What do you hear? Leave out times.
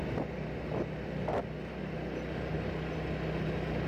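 Motorcycle engine running at a steady cruise under a continuous rush of road and wind noise, with a few light knocks.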